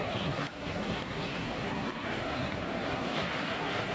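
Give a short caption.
A burning car being hit by a fire hose stream: a steady rushing hiss of water spray and flames.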